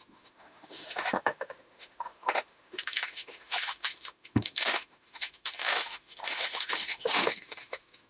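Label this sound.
trading cards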